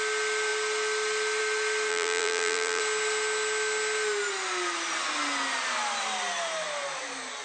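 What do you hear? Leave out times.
Table-mounted router with a core box bit starting up and running at full speed with a steady high whine.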